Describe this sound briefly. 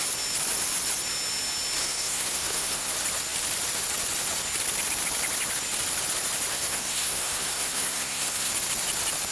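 A Shapeoko XXL CNC router's 1/4-inch palm-router spindle cutting Baltic birch plywood, with a vacuum hose on its dust boot.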